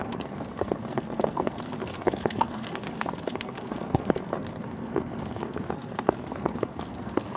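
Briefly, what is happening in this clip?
Rain pattering steadily on the tent, with oil sizzling in a small frying pan as an egg fries.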